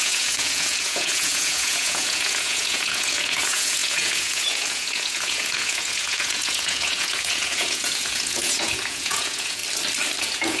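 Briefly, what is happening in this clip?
Halved boiled eggs shallow-frying in hot oil in a frying pan: a steady sizzle full of small crackles and spatters.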